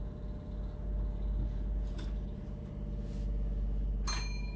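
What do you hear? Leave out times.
Metro train heard from inside the carriage: a steady low rumble and hum of the running train.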